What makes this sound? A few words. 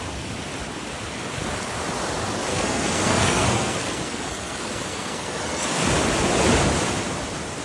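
ocean waves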